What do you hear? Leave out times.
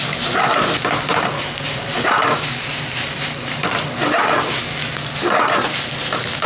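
Fried rice sizzling in a nonstick frying pan over a steady hiss.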